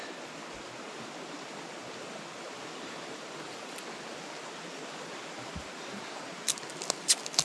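Steady background hiss while a deer carcass is handled by hand, with a dull knock about six seconds in and a quick run of sharp clicks near the end as its hind leg is worked.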